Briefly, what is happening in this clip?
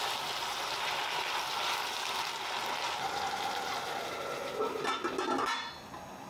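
Diced zucchini and bell pepper sizzling in olive oil in an enamel saucepan as they are stirred with a silicone spatula. A few light knife taps on a wooden board come first.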